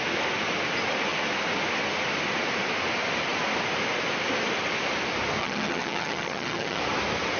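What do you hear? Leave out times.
Light rain falling: a steady, even hiss.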